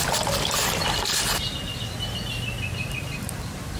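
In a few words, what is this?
pouring water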